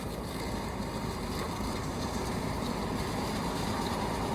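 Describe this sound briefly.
Grimme Varitron 270 self-propelled potato harvester working in the field: its engine hum runs steadily under a dense mechanical noise.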